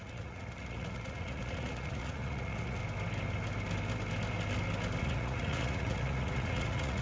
Noisy vending machine
Vending machine humming all it has
Field-recording, humming, refrigeration, vending-machine